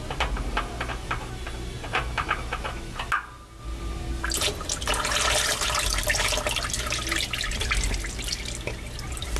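Engine oil dripping from the oil filter into a drain pan as the filter is unscrewed by hand, a sharp click about three and a half seconds in, then the oil running out in a steadier trickle as the filter comes off.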